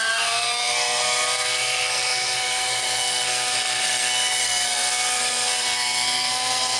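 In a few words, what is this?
RC helicopter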